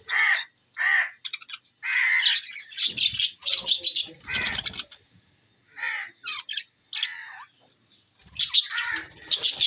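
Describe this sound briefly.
A flock of budgerigars calling.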